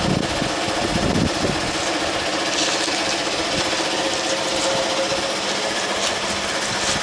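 Air compressor running steadily with a constant machine hum, building its air reserve back up.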